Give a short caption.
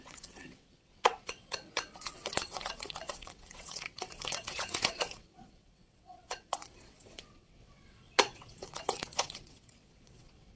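Wire whisk beating egg-yolk batter in a glass bowl: faint, quick irregular clicks and taps of the wires against the glass, with a soft wet stirring underneath.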